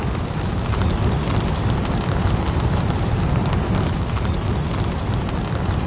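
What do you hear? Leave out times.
Wind buffeting the camera microphone: a steady low rush of noise with hiss on top and no distinct events.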